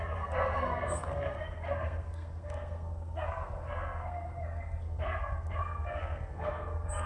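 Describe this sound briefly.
Pack of beagles baying on a rabbit's track, a running chorus of short repeated barks from several dogs.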